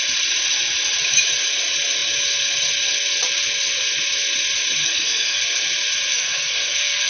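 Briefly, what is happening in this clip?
Hot oil sizzling steadily in a frying pan after golden-brown garlic has been fried in it, with a few light clicks as a wooden spatula scoops the garlic against the pan.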